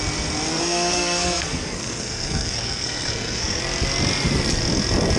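A chainsaw's small two-stroke engine revs, its pitch rising for about two seconds and cutting off with a sharp click, then runs on more quietly.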